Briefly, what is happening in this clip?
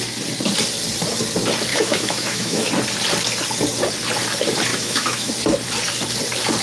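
Kitchen faucet running into a large plastic basin that is being rinsed out by hand, water splashing inside it, with occasional knocks as the basin is handled.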